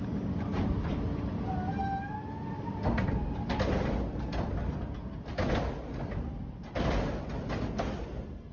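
Rear-loading garbage truck's hydraulic lift tipping a steel commercial dumpster into the hopper, the truck's engine running underneath. A squeal rises in pitch about one and a half seconds in, followed by several sharp metal bangs from the container as it dumps, and the din falls off near the end.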